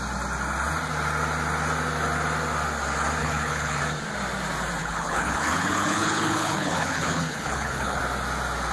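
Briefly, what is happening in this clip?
New Holland 12D Turbo wheel loader's turbocharged diesel engine working under load, revving up and dropping back again and again as the loader shifts dirt, with several rising and falling swells in engine pitch.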